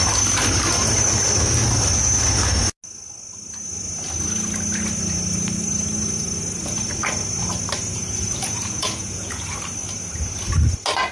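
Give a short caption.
Warm liquid seaweed jelly being poured from a plastic cup into small plastic bags, with scattered crinkles and clicks of the bags and cup being handled.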